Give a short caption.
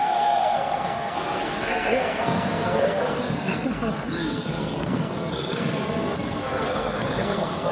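Basketball game sounds in a large indoor hall: the ball bouncing on the court amid players' and spectators' voices, all echoing in the hall.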